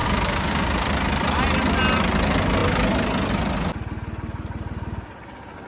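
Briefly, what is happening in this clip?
Diesel tractor engine running at low revs, its low note shifting up and down as it moves.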